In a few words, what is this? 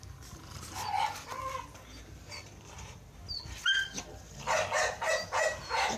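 dog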